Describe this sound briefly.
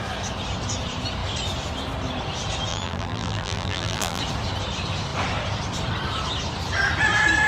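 Poultry-yard birds.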